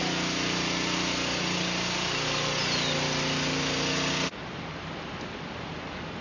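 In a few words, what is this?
engine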